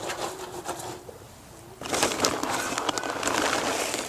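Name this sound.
absorbent bag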